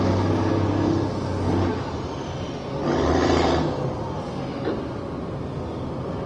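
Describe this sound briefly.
Large diesel engine of a heavy earthmoving machine running under load.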